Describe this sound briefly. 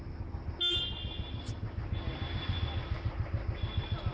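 Vehicle engine running with a low rumble that becomes a regular pulsing, and vehicle horns.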